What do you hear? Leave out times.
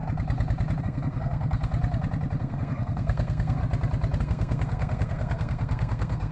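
A rice threshing machine runs under load.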